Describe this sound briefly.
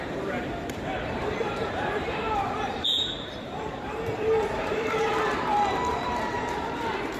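Spectators' chatter and shouting in a large gymnasium during a wrestling match, many voices at once, with a few sharp thuds.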